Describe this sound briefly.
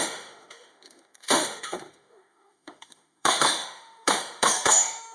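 Shots from a lever-action rifle and a single-action revolver, each answered by the ring of a steel target being hit. A fast string of about ten shots comes first.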